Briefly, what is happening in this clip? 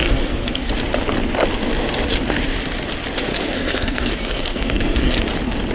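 Mountain bike rolling downhill on a stony dirt singletrack: tyres crunching over loose gravel and rocks, with scattered sharp clicks and knocks from the bike.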